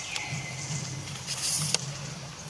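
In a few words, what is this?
animal call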